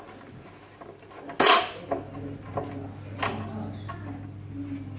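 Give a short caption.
Metal parts of a Neff Slide and Hide oven door being handled and fitted.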